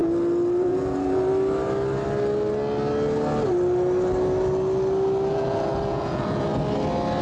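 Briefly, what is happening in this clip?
Porsche 911 flat-six engine running at steady, moderate revs.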